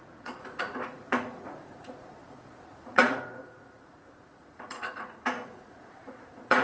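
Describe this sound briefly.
Wrench on the axle nut at the hub of a bandsaw's upper wheel, giving a dozen or so sharp metallic clinks.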